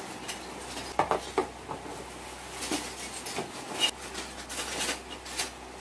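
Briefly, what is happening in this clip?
Scissors cutting into a cardboard box in irregular crunching snips, with the cardboard scraping and rubbing as it is handled.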